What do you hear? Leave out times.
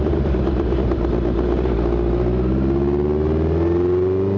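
Honda CB650R's inline-four running through an aftermarket SC Project-style full exhaust system while riding.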